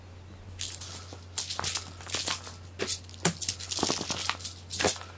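Cat teaser wand's ribbon rustling in many quick bursts as it is flicked about and a cat bats at it, starting about half a second in.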